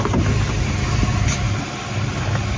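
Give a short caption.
A Ford F-250 pickup's engine idling with a steady low hum.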